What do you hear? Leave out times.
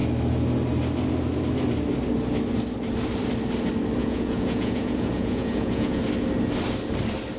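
Scania OmniCity city bus heard from inside the passenger cabin while driving: the engine and drivetrain hum with a whine that rises and falls in pitch as the bus speeds up and slows. The hum sits over road noise.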